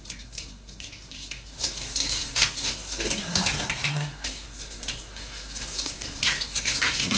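Shower turned on: water spraying and splashing, starting about one and a half seconds in and growing louder.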